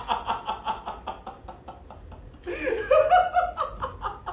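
A man laughing in two bouts of quick, rhythmic pulses; the second bout, starting about two and a half seconds in, is louder.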